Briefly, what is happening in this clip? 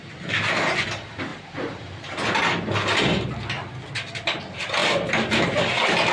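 Sheet-metal casing of a scrap split-AC outdoor unit scraping and knocking on the floor as it is pulled out and tipped over, in a run of irregular rasping scrapes.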